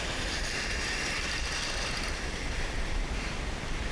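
Wind buffeting the microphone over small surf waves washing up on the beach: a steady rush of noise with a low rumble.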